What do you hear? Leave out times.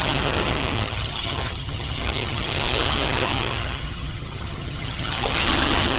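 Small waves washing up a pebble beach.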